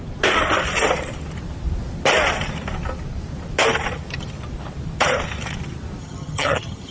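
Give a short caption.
Repeated hammer blows smashing an old tube television set, with glass and casing breaking and clinking.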